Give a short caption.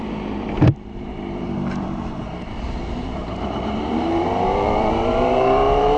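Yamaha YZF-R6 inline-four engine pulling away and accelerating.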